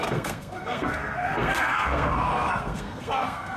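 A person's long, drawn-out shout in the wrestling arena, with a sharp knock partway through.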